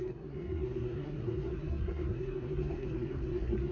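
Metra Electric bi-level electric double-decker train running along the track, heard from on board: a steady low rumble with a constant hum over it.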